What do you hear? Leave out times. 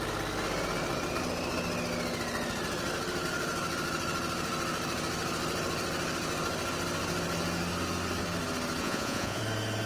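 Turbocharged Jeep Wrangler engine running on its first start-up at a high idle, caused by intake manifold openings left unplugged.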